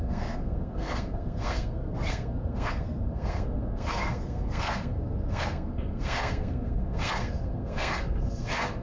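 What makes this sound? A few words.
grooming brush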